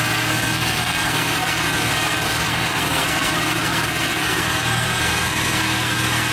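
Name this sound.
tractor engine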